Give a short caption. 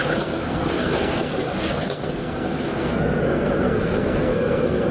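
A gas wok burner runs with a steady rush under a steaming wok of soybean sprouts and noodles.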